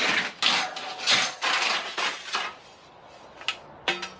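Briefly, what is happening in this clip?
Lengths of 6063 aluminum extrusion scrap clattering, scraping and clinking against each other as they are handled in a loaded car.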